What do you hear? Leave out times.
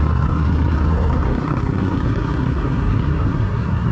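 Street traffic: motorcycle and other vehicle engines running and passing close, over a steady low rumble.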